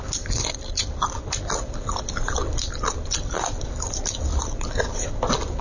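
Close-miked chewing of a mouthful of crispy fried garlic chicken, with irregular crisp crunches several times a second.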